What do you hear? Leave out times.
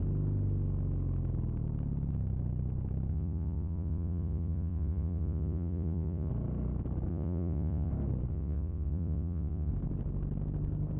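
BMW R nineT's boxer twin engine running while riding, its pitch rising and falling several times with throttle and speed, with steady wind rush.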